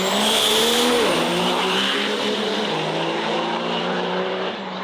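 Race vehicle's engine at full throttle on a drag strip pass. The engine pitch climbs and drops sharply at a gear shift about a second in, then holds, with further small steps, under a high rising whistle early on.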